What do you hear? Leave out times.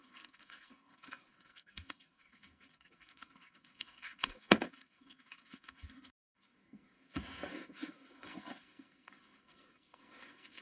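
Black electrical tape being pulled off the roll and wrapped around a small push switch.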